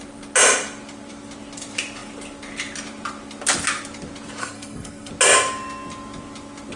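Eggs cracked one at a time on a stainless steel mixing bowl: two sharp cracks about five seconds apart, the second leaving a brief metallic ring, with small clicks of shell and handling in between.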